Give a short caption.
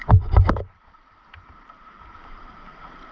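Steady wash of water and wind around a paddleboard afloat.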